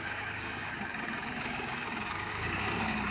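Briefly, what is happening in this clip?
Massey Ferguson 241 tractor's three-cylinder diesel engine running hard under load, its revs and loudness rising and falling in repeated surges as it strains with its rear wheels bogged in wet paddy mud.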